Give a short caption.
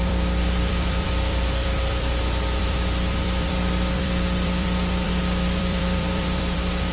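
Dead air from a silent Emergency Alert System activation: a faint steady electrical hum and hiss, with no alert tones and no voice.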